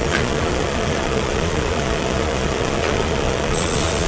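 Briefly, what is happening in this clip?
Loud, steady drone of drilling-rig machinery on an offshore rig's drill floor, with a low hum and a held mid tone.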